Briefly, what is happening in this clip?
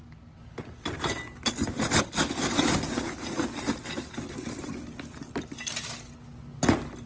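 Charcoal pieces poured and scooped from a flexible plastic tub into a metal chimney starter: a dense clatter of clinking lumps.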